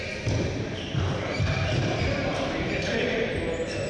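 Voices and several dull thumps on a badminton court, echoing in a large hall; the loudest thump comes about one and a half seconds in.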